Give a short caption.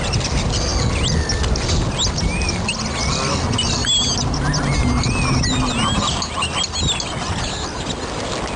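A mixed flock of park birds calling: many short chirps and squawks overlapping throughout, over a steady low rumble.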